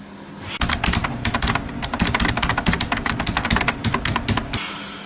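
A fast run of sharp clicks or taps, lasting about four seconds, starting about half a second in and stopping abruptly.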